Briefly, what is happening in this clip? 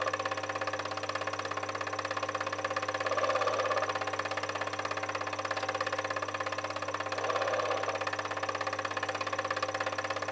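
8 mm film projector running.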